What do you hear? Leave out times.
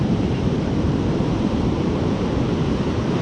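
Ocean surf breaking and washing up a sand beach, with wind buffeting the microphone.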